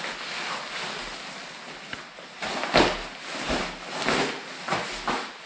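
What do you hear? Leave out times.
Textile motorcycle jacket rustling in irregular swishes as it is handled and tried on, with a few sharper knocks.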